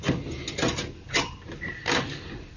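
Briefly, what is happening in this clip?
Scattered sharp metal clicks and clinks, about half a dozen, as a stainless steel grill grate and its wire lifting tool are handled and the grate is set down onto a UCO Flat Pack portable grill.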